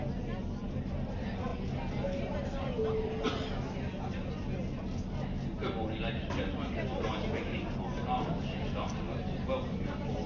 Calais, Frankreich - P&O Pride of Canterbury
Aboard the P&O ferry Pride of Canterbury, leaving Calais en route to Dover. Captain speaking and safety annoucements.
Zoom H3-VR, ambisonic recording converted to binaural, use headphones
Hauts-de-France, France métropolitaine, France